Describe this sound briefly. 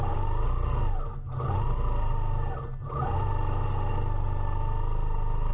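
Longarm quilting machine stitching through a quilt.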